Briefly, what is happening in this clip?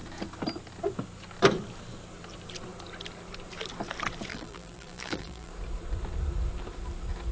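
Golf cart rolling slowly along a lake bank.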